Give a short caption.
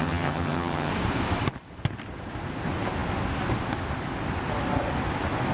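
Aerial firework shells bursting one after another in a rapid, irregular series of bangs over a continuous rumble of reports ringing off the buildings.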